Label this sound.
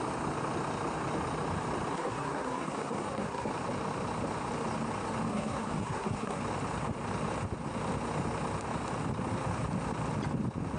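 excavator engine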